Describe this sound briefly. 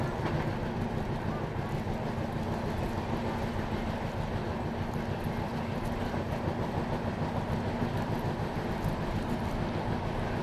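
Moving passenger train heard from on board: a steady rumble and rattle of the coach running on the track, even throughout.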